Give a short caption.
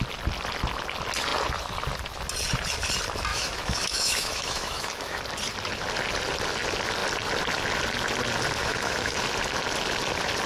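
Pork curry sizzling and frying in the pan, with a steady crackle. A spatula stirs and scrapes through it now and then.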